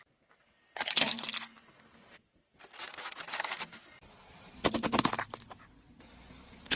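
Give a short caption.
Car tyre rolling over and crushing small plastic containers, among them a toothpick holder: bursts of cracking and crunching, in several short takes that start and stop abruptly.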